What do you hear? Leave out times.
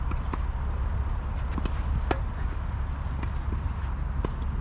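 Tennis ball being struck by rackets and bouncing on the court during a doubles rally: a series of sharp pops.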